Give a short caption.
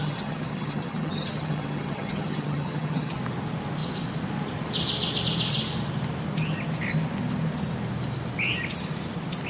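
Birds chirping.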